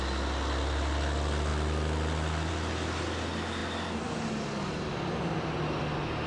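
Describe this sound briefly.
Cabover Peterbilt 362 semi's diesel engine pulling a loaded trailer.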